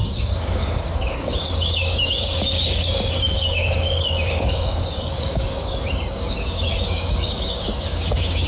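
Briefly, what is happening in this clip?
Songbirds singing in the surrounding trees: a busy chorus of quick high chirps and trills, over a steady low background rumble.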